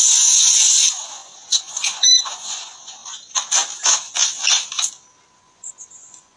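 Water from a bathroom faucet running onto a hand in a sink, a steady hiss that stops after about a second and a half, followed by a scatter of short clicks and knocks.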